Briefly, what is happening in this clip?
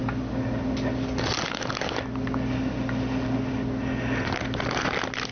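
Plastic bag of shredded mozzarella and provolone rustling and crinkling as the cheese is shaken out and sprinkled over stuffed shells in a metal baking pan.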